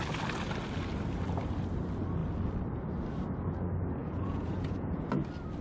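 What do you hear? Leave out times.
A small boat's motor running steadily with a low hum, while trolling.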